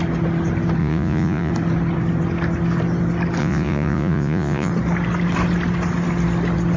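Boat engine idling with a steady low hum, with faint noise of water and wind.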